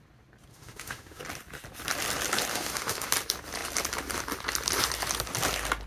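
Plastic packaging crinkling and rustling in the hands as items are pulled from the box, starting about a second in.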